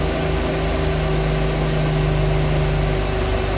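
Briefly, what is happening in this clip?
Loud, steady fan drone inside a double-decker bus, one unchanging hum throughout. The bus's diesel engine runs underneath, its lower note dropping out and returning a few times as the bus moves.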